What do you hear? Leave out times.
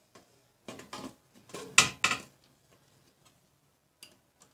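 Scattered clicks, taps and light knocks from a monitor's circuit board and sheet-metal frame being handled and fitted into place.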